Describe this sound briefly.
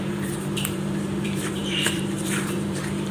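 Roasted semolina and curd being stirred together in a glass bowl into a thick idli batter: soft, wet squishing with a few light clicks, over a steady low hum.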